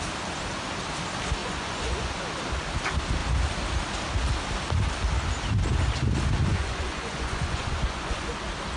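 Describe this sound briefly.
A shallow mountain stream flowing steadily over rocks.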